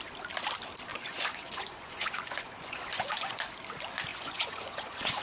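Pool water splashing and lapping in quick, irregular small splashes as a Cairn terrier paddles and a person moves through the water beside it.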